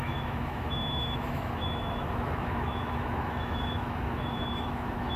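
Railroad grade-crossing warning bell dinging in a steady rhythm, about once a second, over a low rumble.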